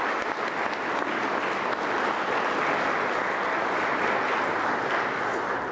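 Audience applauding, a steady dense clapping that begins to die away near the end.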